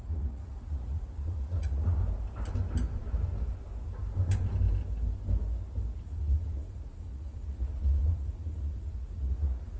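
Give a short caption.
Old elevator, modernised by Ekmans Hiss, riding between floors.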